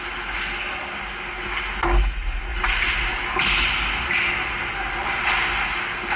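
Ice hockey play close to the net: a sharp loud crack about one and a half seconds in, as of a puck or stick striking hard, followed by lighter stick-and-puck knocks and skate blades scraping and hissing on the ice.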